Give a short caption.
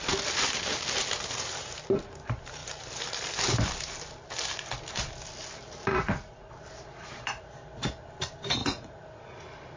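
Clear plastic bag crinkling and rustling as it is worked off a stovetop tea kettle, busiest through the first two-thirds.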